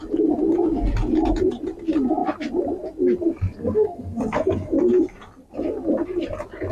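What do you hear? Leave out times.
Many domestic pigeons cooing together in a crowded loft, the calls overlapping into a continuous low murmur with a couple of short pauses.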